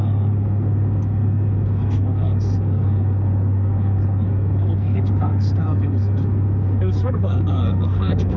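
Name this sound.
car interior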